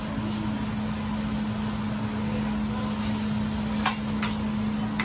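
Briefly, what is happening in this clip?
Food sizzling on a steel teppanyaki griddle, a steady hiss with a low steady hum under it. A metal spatula clicks sharply against the griddle now and then.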